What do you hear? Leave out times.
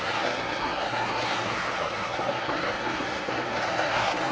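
NASCAR stock cars' V8 engines running around the oval, heard as a steady, blended engine drone with no single car passing clearly.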